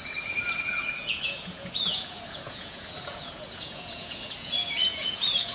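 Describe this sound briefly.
Several small songbirds singing and calling in a forest: many short high chirps and whistled notes overlapping.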